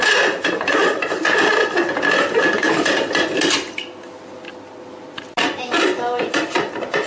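Clear plastic wastewater bottle of a hydra facial machine being handled and pulled off its mount, with rapid knocking and clattering of hard plastic. There is a lull of about a second and a half just past the middle, then the clatter starts again.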